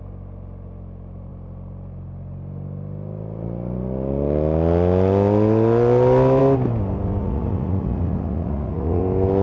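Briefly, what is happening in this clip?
BMW R nineT's air/oil-cooled boxer twin under way.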